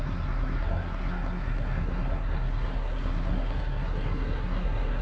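A heavy engine running at a steady idle, a continuous low drone with no change in pitch or level.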